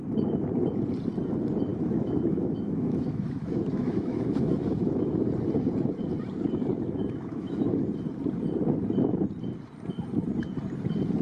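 Wind buffeting the microphone: a loud, gusting rumble that drops briefly about nine and a half seconds in.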